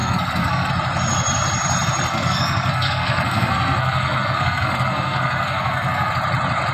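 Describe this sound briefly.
Alsthom diesel-electric locomotive 4224 running as it hauls a passenger train slowly into the station, a steady low engine drone.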